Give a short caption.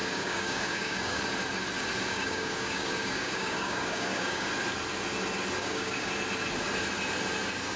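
Nakamura-Tome NTJ-100 CNC turning center machining a stainless steel ball with a live milling tool under flood coolant. Steady machining noise with a constant whine.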